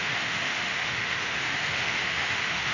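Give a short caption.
Model trains running on the layout: a steady whirring hiss of electric motors and wheels rolling on the track, even in level throughout.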